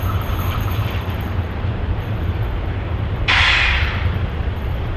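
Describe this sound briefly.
SU42 diesel locomotive hauling passenger coaches on its approach, its engine a steady low rumble.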